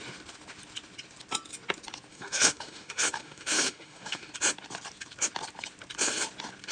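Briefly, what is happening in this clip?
Close-miked eating of spicy instant noodles: chewing and slurping with many short, irregular wet mouth clicks and crackles. Utensils now and then scrape on the tray.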